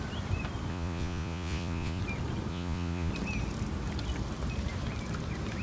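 Small birds chirping in short scattered calls over a steady low rumble, with a few light clicks.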